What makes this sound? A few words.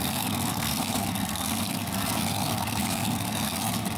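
pulling tractor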